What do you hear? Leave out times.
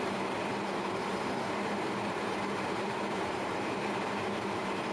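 Steady running noise of a train heard inside the driver's cab, with a constant low hum.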